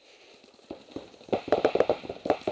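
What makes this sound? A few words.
paintball marker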